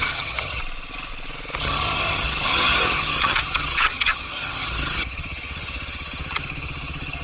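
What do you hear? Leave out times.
Dirt bike engine being ridden, its revs rising and falling unevenly, with repeated sharp clatters and knocks from the bike over rough trail.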